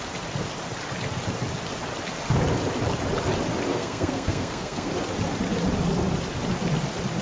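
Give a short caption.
Steady rain with thunder.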